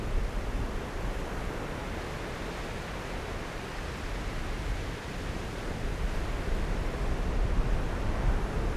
Taitung City, Taiwan - the waves
At the beach, Sound of the waves, Zoom H6 M/S, Rode NT4
Taitung County, Taiwan, 15 January 2014, 16:00